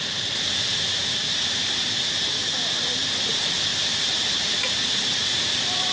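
Steady high-pitched drone of insects, with a single sharp click about four and a half seconds in.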